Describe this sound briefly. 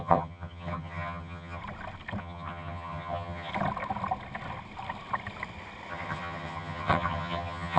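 Kayak paddling heard from a GoPro at the bow: water splashing and rushing along the hull with paddle strokes and occasional sharp knocks.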